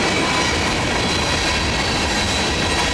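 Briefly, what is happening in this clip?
Open-top garbage hopper cars of a CSX freight train rolling past close by, their steel wheels running on the rails in a steady, unbroken rumble.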